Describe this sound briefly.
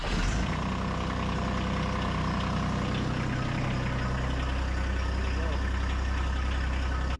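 A few handling clicks and knocks.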